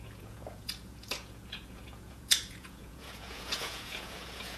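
Mouth chewing a Burger King triple Whopper with bacon, with a few sharp wet smacks, the loudest about two and a half seconds in. A paper napkin rustles softly near the end.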